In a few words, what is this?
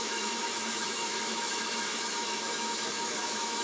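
steam locomotive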